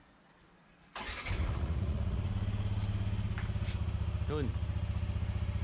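Yamaha NMAX 155 scooter's single-cylinder four-stroke engine started on the electric starter about a second in, then idling steadily.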